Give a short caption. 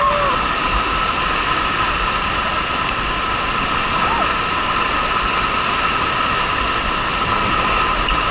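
Steady rush of whitewater rapids around an inflatable raft, mixed with wind noise on an action camera's microphone.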